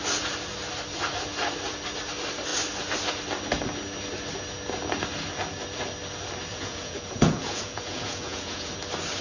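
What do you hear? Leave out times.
Cloth and wadding rustling and rubbing as hands pack stuffing into the base of a fabric-covered body, with scattered light knocks and taps against a wooden tabletop.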